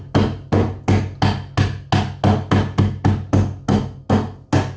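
Wooden rolling pin pounding ice wrapped in a folded kitchen towel on a stone countertop, crushing the ice: a steady run of dull knocks, about three a second, that stops just before the end.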